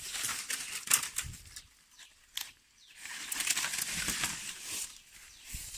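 Dry bamboo culm sheaths and leaf litter rustling and crackling in irregular bursts as a large dry sheath is grabbed and pulled from the bamboo.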